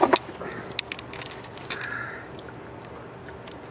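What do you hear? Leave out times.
Handling noise as the camera and a hand move around the Jeep's plastic dash panels: scattered clicks and rustling.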